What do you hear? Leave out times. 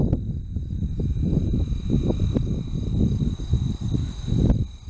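Wind buffeting the camera microphone in gusts, a loud uneven rumble, over the steady high trilling of insects in the meadow grass.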